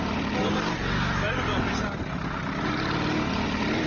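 Moving motor vehicles at road speed: loud, steady engine and road noise, with voices mixed in.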